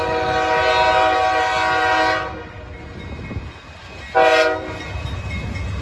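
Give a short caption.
Nathan Airchime K5H five-chime air horn on a freight locomotive sounding a grade-crossing sequence.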